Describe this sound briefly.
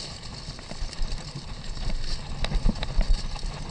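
Commencal mountain bike riding over a bumpy dirt single track: frequent irregular knocks and rattles from the bike jolting over the ground, over a steady low rumble of tyres on dirt.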